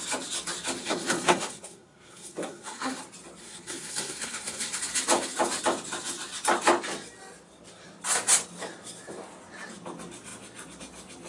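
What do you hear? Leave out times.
Folding knife blade shaving a block of soft wood: a quick run of scraping cuts in bursts with short pauses between them.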